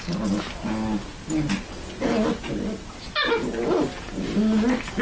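Siberian husky puppies growling, whining and yipping as they wrestle in play, with a loud, high yelp falling in pitch about three and a half seconds in.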